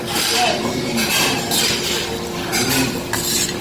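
Stainless steel chopsticks stirring and lifting noodles in a stainless steel bowl of broth, clinking and scraping against the metal several times.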